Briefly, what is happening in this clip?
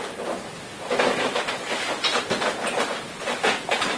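Great Dane puppies nursing from their mother, a busy, irregular run of small squeaks, grunts and suckling smacks.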